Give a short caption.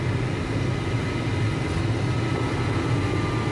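Steady rush of airflow over the canopy heard inside the cockpit of a PIK-20E glider in gliding flight.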